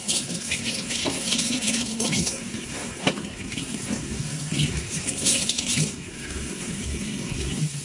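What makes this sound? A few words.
kitchen tap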